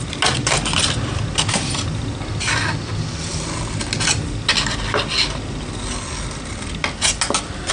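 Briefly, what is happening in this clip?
Scissors snipping through designer paper, a series of short, separate snips at irregular intervals.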